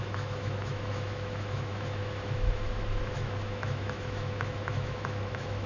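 Pen writing on a paper card: faint scratching strokes with a run of light ticks in the later seconds, over a steady low hum.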